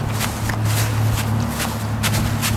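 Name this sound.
footsteps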